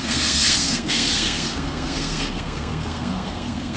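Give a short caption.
A crumpled tissue rubbing over the edges of a phone's glass screen protector, wiping off residue UV glue in several short scratchy swipes.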